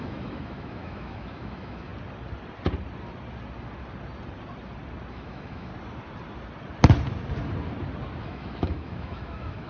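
Aerial firework shells bursting at a distance: a fainter bang about three seconds in, a loud bang about seven seconds in with a rumble trailing off, and a smaller bang about two seconds after that, over a steady background hiss.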